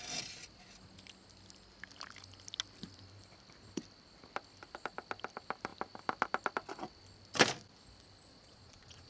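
Sauce-covered grouse sliding out of a disposable aluminum foil pan, then a plastic fork scraping and tapping the foil pan clean. There is a quick run of light clicks in the middle and one sharper knock a little later.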